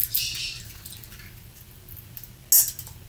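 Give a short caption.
Canary-winged parakeet cracking black-oil sunflower seeds in its beak: a few crisp cracks and crunches.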